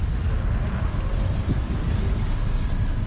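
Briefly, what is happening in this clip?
Wind buffeting the camera's microphone during a bike ride, a steady low rumble.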